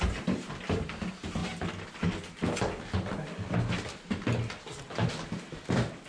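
Footsteps of several people climbing a staircase: a run of irregular thuds and knocks, several a second.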